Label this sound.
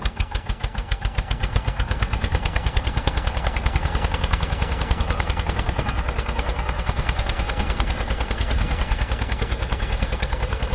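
tractor engine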